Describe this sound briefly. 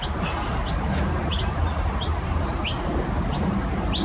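Small birds chirping in short, high calls, repeated irregularly throughout, over a low steady background rumble, with a few louder sharp clicks.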